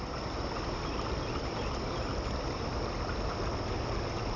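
Shallow creek running over rocks, a steady wash of water, with wind rumbling on the microphone.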